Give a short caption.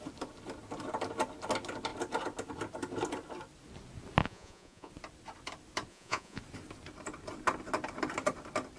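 A screwdriver working the screws and hands handling the case of a bench function generator as its cover is taken off: a run of small clicks, scrapes and knocks.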